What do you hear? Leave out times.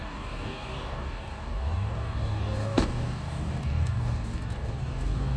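Car engine humming, heard inside the cabin.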